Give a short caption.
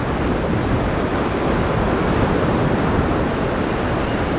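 Ocean surf.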